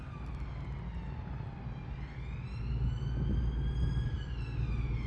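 Emergency vehicle siren wailing, its pitch sweeping slowly down, then up, then down again, over a steady low rumble.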